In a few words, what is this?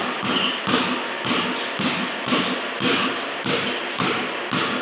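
basketball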